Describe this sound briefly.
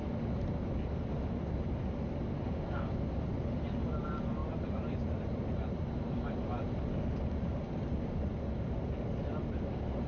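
Steady engine and road noise inside a moving coach bus, a low, even rumble with no change in pace.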